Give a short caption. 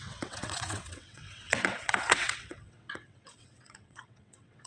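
Beaded plastic flower stems and leaves being handled and shifted in a plastic pot.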